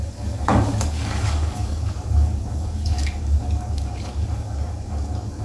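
Salted water boiling in a pan, with a soft splash about a second in as a bunch of spinach leaves is dropped in, then faint bubbling and small ticks over a low steady hum.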